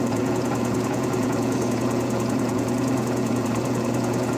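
Vacuum pump running steadily with a fast, even chugging rattle and a low hum as it pumps down a bell jar.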